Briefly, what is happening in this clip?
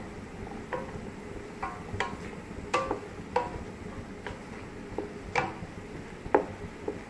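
Chopped tomatoes, onions and green peppers sizzling in oil in a cooking pot with a steady hiss, while a spoon stirs them, clinking sharply against the pot at irregular moments.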